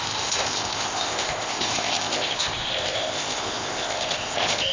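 Soft, scattered taps and rustles of a Great Dane puppy's paws on grass as it trots about and noses a soccer ball, over faint outdoor background, with two short bird-like chirps near the end.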